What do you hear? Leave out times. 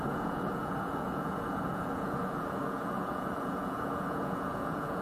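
R32 subway train running on the track, heard through the open front window: a steady rumble of wheels on rail with a faint high whine.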